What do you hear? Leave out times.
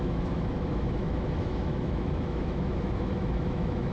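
MAN Lions City A21 NL323 city bus idling steadily while stationary: its rear-mounted six-cylinder diesel runs with a constant low hum.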